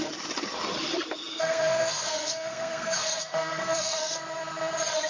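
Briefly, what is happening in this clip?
Woodworking tools at work.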